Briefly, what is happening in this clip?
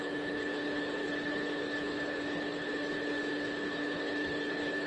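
Model airplane's motor and propeller running at a steady throttle: an unchanging hum and high whine over the rush of air, heard through the aircraft's onboard camera.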